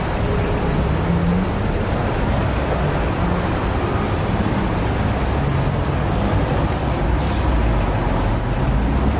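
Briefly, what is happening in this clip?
Traffic jam: the engines of many queued cars and lorries idling and creeping along, a steady low rumble.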